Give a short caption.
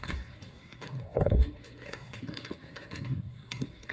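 Hands handling a small plastic toy checkout counter and register: scattered light clicks and taps.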